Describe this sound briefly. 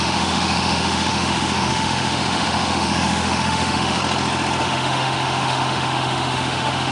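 John Deere 5310 tractor's three-cylinder diesel engine working under load as it pulls a two-bottom mouldboard plough deep through the soil.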